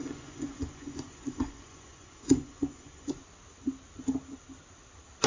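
Hook pick working the pins of a pin-tumbler challenge lock under tension: scattered faint ticks and scrapes, then a sharper click near the end as pin four sets. The pin gives several clicks, which the picker puts down to serrated pins or threaded chambers.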